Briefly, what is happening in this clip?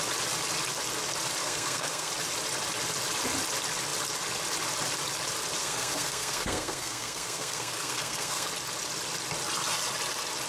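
Chicken and bora long-bean stew simmering in a nonstick frying pan: a steady bubbling, sizzling hiss.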